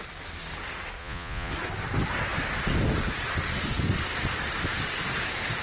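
Wind rushing and buffeting on a phone's microphone as it is carried downhill on skis, mixed with skis hissing over the snow. The noise grows louder about one and a half seconds in.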